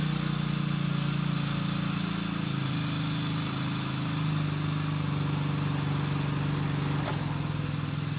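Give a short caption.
The small 75 cc four-stroke single of a 1952 Aeromere Capriolo 75 motorcycle idling steadily.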